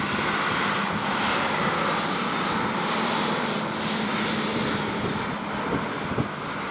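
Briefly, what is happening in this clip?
Two U.S. Navy MH-60S Seahawk helicopters flying overhead: steady turbine and rotor noise with a constant low hum.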